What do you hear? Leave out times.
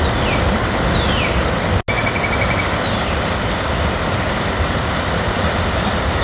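Bicycle tyres rolling on a gravel towpath, a steady rolling noise. Birds call over it.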